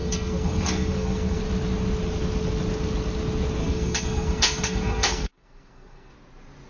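A water jet from a spray wand hisses onto and through a car radiator core being flushed clean, over a steady machine hum with a constant tone and a few sharp clicks. About three-quarters through it cuts off abruptly to a much quieter background.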